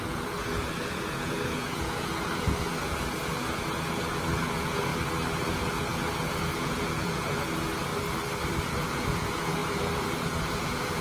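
Electric fans running steadily, an exhaust fan and a circulating fan: a constant motor hum under a rush of moving air.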